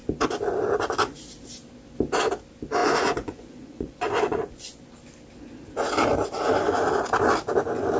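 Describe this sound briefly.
Felt-tip marker writing cursive letters on paper.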